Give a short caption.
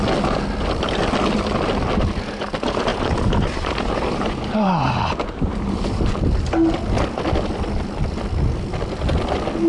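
Mountain bike riding a wet, rough trail.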